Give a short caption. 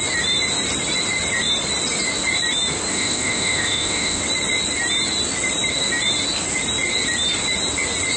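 Evening chorus of crickets and other night insects: a steady high-pitched shrill, with fainter, evenly repeated chirps at lower pitches.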